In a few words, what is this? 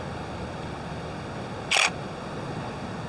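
camera shutter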